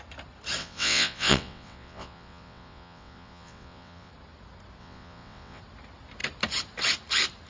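Cordless drill/driver driving screws into the storm door's top expansion piece in short trigger bursts: a couple of bursts about a second in, the loudest ending with a sharp hit, then a quick string of short bursts near the end.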